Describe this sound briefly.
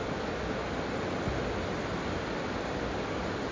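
Heavy rain falling steadily: an even, dense hiss of a downpour that does not let up.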